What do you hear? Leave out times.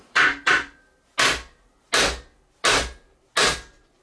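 Hand hammer blows driving at a seized cylinder liner in an AC 2 Litre alloy engine block.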